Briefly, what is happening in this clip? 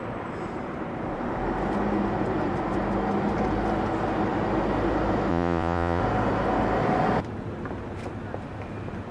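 Street traffic noise by tram-track construction work: vehicles passing in several stretches that swell and fade.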